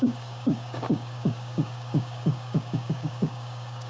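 Closed-mouth beatbox techno bass kick: a string of short throat pulses, each dropping in pitch, about three a second and quickening near the end. The sound is made by cutting off an 'ng' in the throat without opening the lips.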